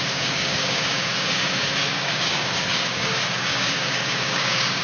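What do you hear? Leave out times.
Union Pacific diesel locomotives running under power with a steady engine drone, freight cars rolling past on the rails with a continuous wheel-on-rail rumble and hiss.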